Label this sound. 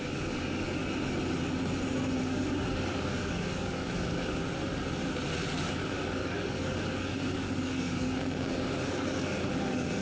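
excavator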